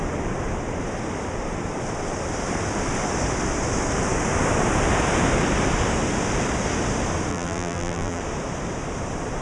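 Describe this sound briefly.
Ocean surf.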